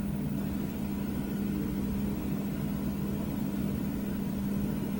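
Room tone: a steady low hum at one constant pitch, with no other sound.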